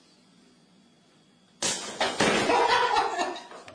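Pop-up toaster springing up with a sudden clang about two seconds in, followed by loud wavering cries that stop abruptly; a faint steady hum comes before the clang.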